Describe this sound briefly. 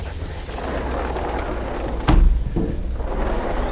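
Sliding glass patio door being opened and shut.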